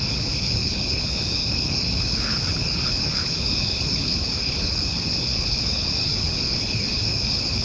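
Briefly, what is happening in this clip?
Chorus of night insects, steady high-pitched trilling.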